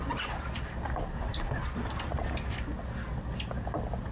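Steady low rumble of the charter boat's engine, with scattered light clicks and ticks at irregular intervals.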